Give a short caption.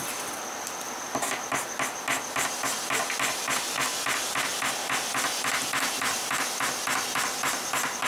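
Colouring strokes on paper.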